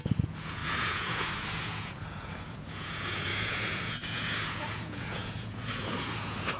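A white sheet swished and rustling as it is swung about, in repeated rushing swells of a second or two each over a low steady hum, with a sharp click about four seconds in.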